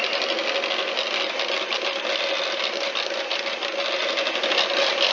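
SilverCrest electric hand mixer running steadily, its beaters whisking melted butter, powdered sugar and sour cream in a plastic measuring jug. It switches on with a quick rise in pitch and cuts off suddenly at the end.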